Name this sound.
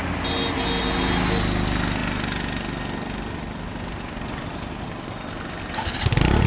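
motorcycle engine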